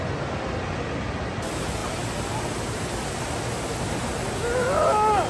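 Steady rushing wash of noise from the atrium's indoor river and a murmuring crowd. About four and a half seconds in, a person gives a short exclamation that rises and falls in pitch.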